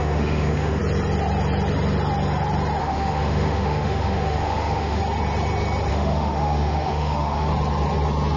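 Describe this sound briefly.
Two diesel tractors, one a Farmtrac 60, run at full throttle pulling against each other in a tug of war, their engines straining under heavy load in a steady, unbroken drone.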